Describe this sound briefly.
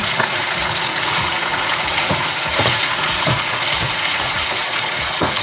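Chicken pieces, onions and red pepper strips sizzling in oil in a cast-iron casserole, with a wooden spoon scraping and tapping in the pot as the peppers are spread out.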